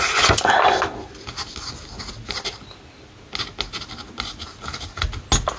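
Pen scratching faintly as it writes on a small photograph, with paper rustling in the first second and a single sharp tap near the end.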